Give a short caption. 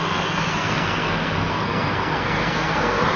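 Steady distant city noise with a low, even hum underneath, holding level throughout.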